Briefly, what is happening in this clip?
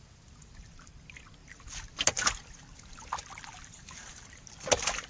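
Wet gill net being hauled into a small wooden boat: water sloshing and dripping, with scattered short sharp knocks and rustles as the net and a large rohu are handled against the hull.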